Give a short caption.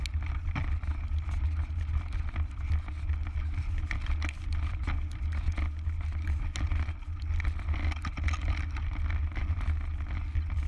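Mountain bike descending a stony singletrack, heard on a chest-mounted action camera: a steady low rumble of wind buffeting the microphone and tyre noise, with frequent clicks and knocks as the bike rolls over rocks.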